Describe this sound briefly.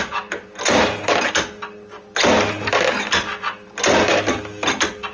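Homemade murrini chopper's steel blades snapping through a thick glass rod.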